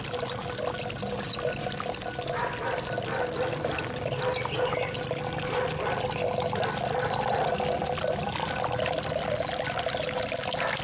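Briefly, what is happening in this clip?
Water pouring from a stoneware-jar fountain into a small pond: several thin streams falling and trickling, a steady splashing.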